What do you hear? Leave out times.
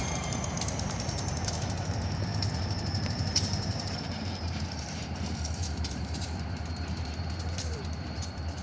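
Freight train of diesel locomotives and tank cars rolling slowly past.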